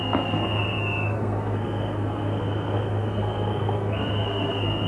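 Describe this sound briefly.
Police whistles blown in repeated high blasts at two pitches, some long with a dropping tail and some short, over a rushing noise during a chase.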